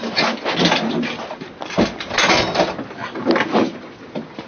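Irregular metallic clinks and knocks of garage door hardware being handled and fitted at the door's side track and bracket, with the sharpest knocks about halfway through and again near the end.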